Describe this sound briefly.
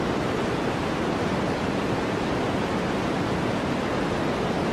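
Steady white-noise sleep sound: an even, deep hiss weighted toward the low and middle range, with no changes, drops or separate sounds.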